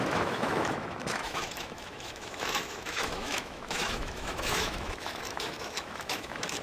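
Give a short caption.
Camping gear being handled: irregular rustling and crinkling with light clinks.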